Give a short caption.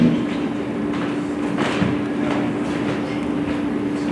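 Steady hum over a rumbling noise, picked up by a handheld microphone as it is passed to an audience member.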